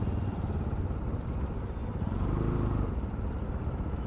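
Two-wheeler running at low speed, its engine hum mixed with steady wind rumble on the camera microphone.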